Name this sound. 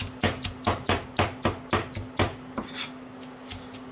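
knife chopping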